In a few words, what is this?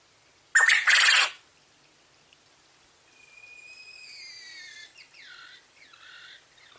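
quail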